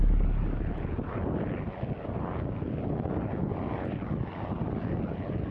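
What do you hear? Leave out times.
Helicopter flying past low, a steady rotor and engine noise.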